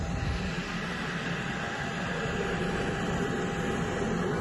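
Aircraft engine running: a loud, steady rush of noise with a faint steady whine.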